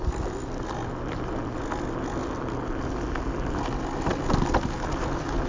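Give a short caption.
A motor vehicle running.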